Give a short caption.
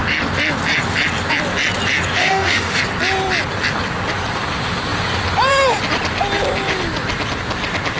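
Mallard ducks quacking.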